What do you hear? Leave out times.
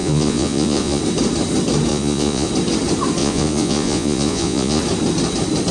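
Rotary milking parlour running: a steady mechanical rumble and clatter as the platform turns, with the milking equipment working.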